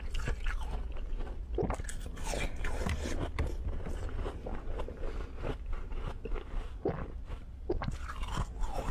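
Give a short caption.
Close-miked biting and chewing of a chunk of hard ice: a steady crunching and crackling as it is ground between the teeth, with sharp, irregular cracks as pieces break.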